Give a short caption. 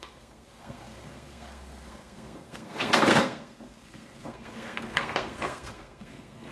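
Sheet of vinyl contact paper rustling and crinkling as it is handled and smoothed onto a countertop, in several separate bursts.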